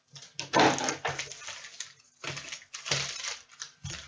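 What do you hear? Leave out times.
Trading card packaging and cards being handled.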